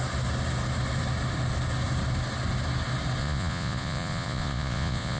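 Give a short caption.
International Harvester Axial-Flow combines harvesting soybeans: diesel engine and threshing machinery running steadily under load, a deep even hum.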